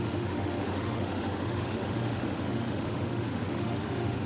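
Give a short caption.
Freight train's diesel locomotives running past, a loud steady engine drone.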